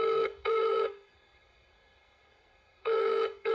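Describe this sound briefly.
Telephone ringing with the double-ring cadence.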